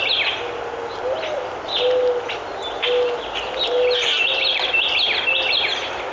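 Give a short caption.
Wild birds calling: bursts of quick, high chirping notes.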